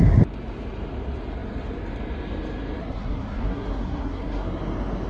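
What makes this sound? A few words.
station ambience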